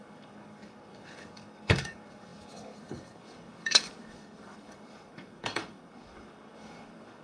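Aluminum printer parts being handled and set down in a quiet room: a few sharp metallic clacks, about two seconds in, about four seconds in and a quick double clack near six seconds, with a soft knock between.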